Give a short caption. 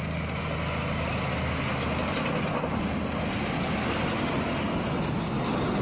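A multi-trailer road train driving past close by on a gravel road.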